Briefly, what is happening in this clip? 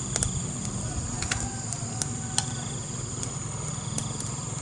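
Rural ambience: a small wood fire crackling with scattered sharp snaps, over a steady high insect drone.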